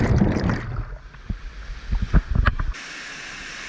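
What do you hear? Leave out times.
Rushing water of a canyon waterfall and plunge pool close to the microphone, in irregular surges with a heavy low rumble and splashing.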